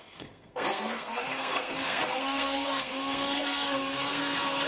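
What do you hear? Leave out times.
Handheld stick blender puréeing steamed pumpkin chunks in a bowl.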